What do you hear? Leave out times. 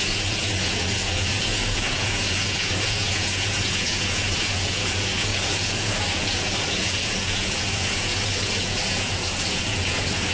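Lamb chops sizzling steadily in a nonstick frying pan over a gas burner, with a low steady hum underneath.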